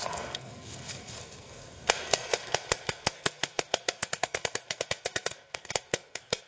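Paintball markers firing rapid strings of shots, about eight a second, starting about two seconds in and thinning to scattered shots near the end.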